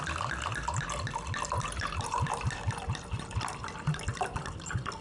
wine pouring 77mel 190213
Pouring liquid from wine bottle into glass.
liquid, wine, pouring, glass